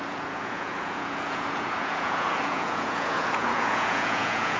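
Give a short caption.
Road traffic.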